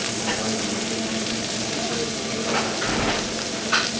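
Chopped onions sizzling steadily in a frying pan over a gas flame as chopped greens are pushed off a wooden cutting board into the pan, with a few short scrapes standing out now and then.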